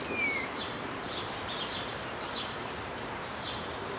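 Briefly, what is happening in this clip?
Outdoor street ambience.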